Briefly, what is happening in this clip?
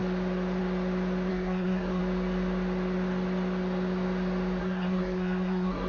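Microwave oven running with a steady hum.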